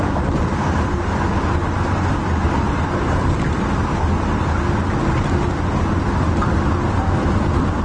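Steady road-traffic noise: a continuous low rumble of passing vehicles.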